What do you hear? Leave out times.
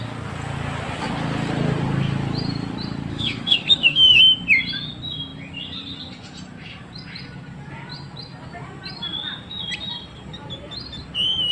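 Oriental magpie-robin singing.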